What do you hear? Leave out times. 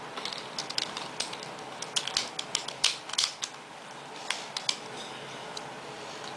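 Plastic clicks and snaps from the joints and panels of a Transformers Megatron toy figure being twisted and pushed into place by hand during transformation.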